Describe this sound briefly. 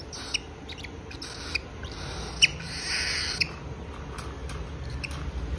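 Young cockatiel making short, scratchy calls at irregular intervals, with scattered small clicks.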